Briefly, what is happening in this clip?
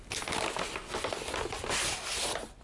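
Cardboard packaging rustling, crinkling and scraping as a flat cardboard package is pulled out of a shipping box and handled, with short knocks and clicks of handling.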